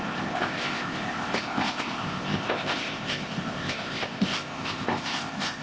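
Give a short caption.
Passenger coaches of a departing train rolling past close by, their wheels clattering over the rail joints in a steady clickety-clack.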